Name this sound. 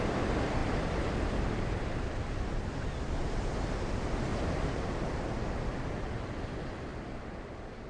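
waves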